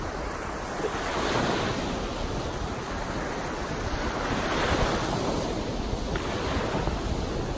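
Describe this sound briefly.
Small wind-driven waves on Lake Superior breaking and washing up a sandy shore.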